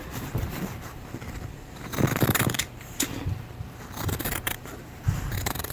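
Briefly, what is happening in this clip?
Delta bench grinder running while a kitchen-scissor blade is ground against its stone wheel, putting a rough serrated edge on the blade, with a steady motor hum under the grinding hiss.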